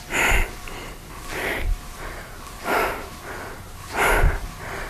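A woman's short, hard breaths out, about one every second and a quarter, in rhythm with resistance-band side bends.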